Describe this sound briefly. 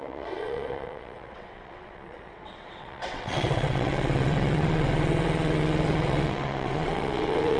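Rental go-kart engines running in a queue.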